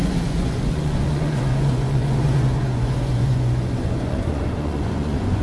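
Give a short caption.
2017 Alfa Romeo Giulia Ti Q4's turbocharged 2.0-litre four-cylinder, with an aftermarket street exhaust, driven hard.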